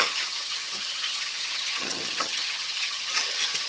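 Homemade pork sausage (linguiça caipira) sizzling steadily as it fries in its fat in a frying pan on a wood stove. A metal spoon knocks and scrapes in the pan a few times.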